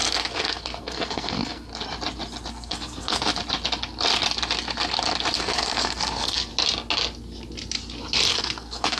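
Plastic packaging crinkling and rustling, with irregular small clicks and taps, as action-figure accessories are taken out of it.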